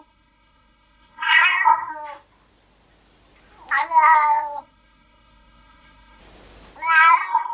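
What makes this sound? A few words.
cat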